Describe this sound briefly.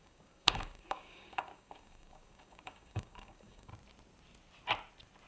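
Scattered clicks and knocks from hands working on an electric skateboard's underside, unplugging the hub-motor cable connector and handling the motor wheel and truck. Seven or so short knocks.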